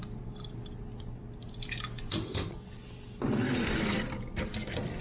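Small die-cast toy cars being handled: a few sharp clicks of metal and plastic knocking together about one and a half seconds in, then a short scraping rustle, and a few faint clicks near the end.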